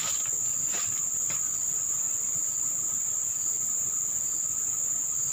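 Steady high-pitched chorus of insects droning without a break, with a few brief soft rustles in the first second and a half.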